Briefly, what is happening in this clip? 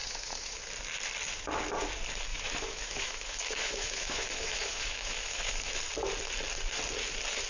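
Fried rice sizzling in a hot wok while a spatula stirs and tosses it, scraping and clicking against the pan.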